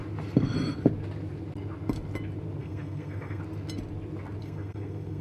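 Plates knocking and clinking as they are moved and set down on a counter: two sharp knocks about half a second in, then a few lighter clicks, over a steady low hum.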